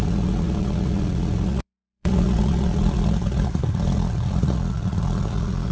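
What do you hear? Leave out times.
Volkswagen GTI's turbocharged four-cylinder, fitted with a BorgWarner EFR 7163 turbo and a 3-inch turbo-back exhaust with race cat and no resonator, catching on a cold start.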